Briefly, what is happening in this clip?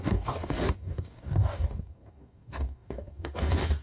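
A cardboard camera box being handled and unpacked by hand: a thunk as the box is set down on a wooden table.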